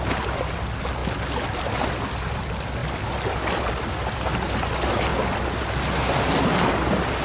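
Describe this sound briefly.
Ocean surf, waves breaking and washing ashore over a steady low rumble.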